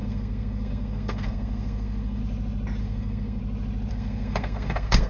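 Semi-truck's diesel engine idling steadily, heard from inside the cab, with a few light knocks and rustles and one loud thump about four and a half seconds in.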